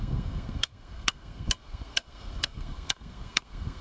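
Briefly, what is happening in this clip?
Small hatchet striking wood while splitting kindling on a chopping block.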